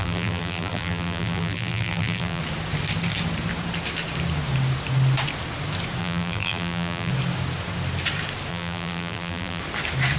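Boston Terrier puppies crunching and chewing dry kibble from a metal pan, as a scatter of short, sharp crackles.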